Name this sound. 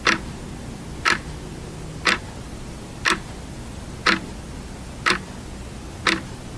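clock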